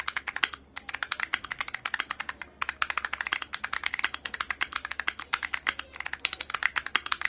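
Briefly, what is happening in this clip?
Continuous typing on a mechanical keyboard with Kailh BOX Arctic Fox click-bar clicky switches, in a modded Keychron Q1 with a polycarbonate plate and PBT keycaps: a dense stream of crisp clicks.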